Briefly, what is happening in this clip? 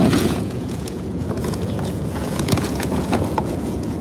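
Black plastic trash bag rustling and crinkling as it is handled, with a few light clicks and knocks from things moving inside.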